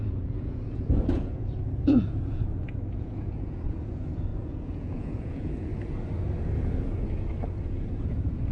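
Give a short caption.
Street traffic.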